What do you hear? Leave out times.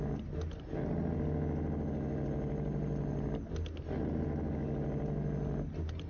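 Heavy truck diesel engine running hard and steady.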